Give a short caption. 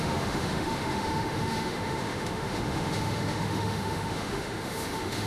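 Jet airliner takeoff heard from inside the cabin: engines at takeoff power with a steady whine over a loud roar, and the wheels rumbling on the runway.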